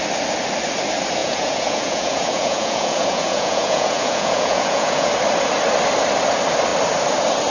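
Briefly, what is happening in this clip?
River water rushing over a weir and rocks: a steady, even rush of white water.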